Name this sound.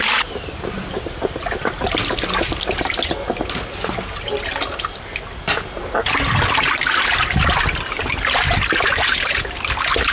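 pouring water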